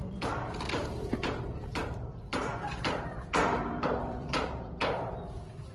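A steady run of sharp knocks, about two a second, each ringing briefly, which stops about five seconds in.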